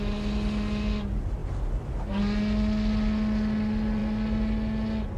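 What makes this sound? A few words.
ship horn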